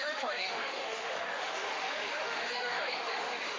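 Busy restaurant dining room: many diners talking at once in a steady hubbub of overlapping voices. The sound drops out completely for a moment right at the start, then the chatter comes back.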